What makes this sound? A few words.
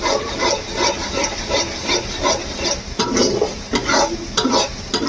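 stirring frying food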